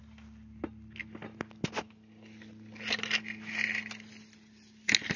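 Scattered sharp knocks and clicks, with a short stretch of rustling in the middle, from handling sticks and stepping over dry leaves and twigs; a steady low hum runs underneath.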